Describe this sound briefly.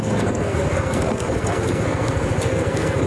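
Yamaha motor scooter's engine running as it rides along, with a rapid low pulsing and road noise, heard from the handlebars.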